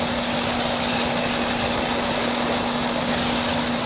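Airbus A320's jet engines running at idle as the airliner taxis, a steady hum with a constant low tone.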